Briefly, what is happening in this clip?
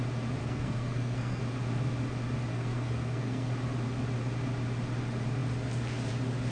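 A steady low hum with a faint hiss, unchanging throughout.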